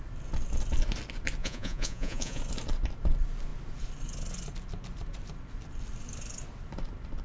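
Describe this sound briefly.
Domestic cat purring close to the microphone.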